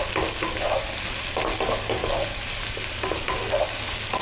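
Sliced onions, celery, garlic and ginger sizzling in hot oil in a non-stick wok on high heat, with a steady hiss. A wooden spatula stirs them, scraping and tapping against the pan about three times a second.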